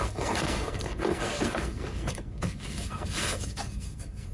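Cardboard packaging being opened and handled: a box slid out of its sleeve and its flaps opened, with rustling and scraping and a few sharp clicks a little over a second in.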